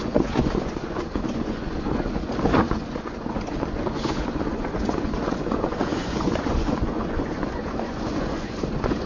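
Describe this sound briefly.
Mountain bike riding fast down a rough dirt singletrack, heard from a camera on the bike or rider.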